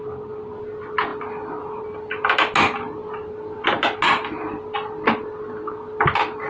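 Clicks and knocks of a mini hi-fi's front panel being handled and pressed back onto its chassis. The loudest knocks come a little under three seconds in and again around four seconds in. A faint steady hum runs underneath.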